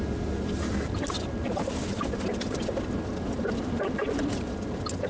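Plastic water bottle crackling as it is handled and drunk from: scattered light clicks and crinkles over a low steady hum.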